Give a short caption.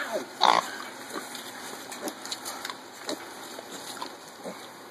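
Mini pigs grunting in short, scattered sounds.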